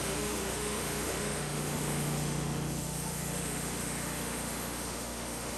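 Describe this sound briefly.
Engine of a portable bandsaw sawmill running steadily while the band blade cuts along a weathered timber beam.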